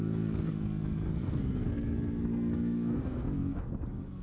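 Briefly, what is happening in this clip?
Motorcycle engine running under way. Its pitch climbs and settles a couple of times as the bike accelerates.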